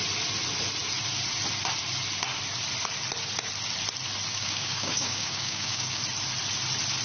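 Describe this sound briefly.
Chicken pieces deep-frying in hot oil in a wok, a steady loud sizzle with scattered small pops and crackles, over a low steady hum.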